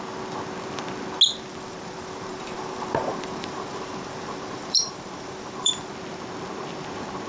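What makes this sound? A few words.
lovebird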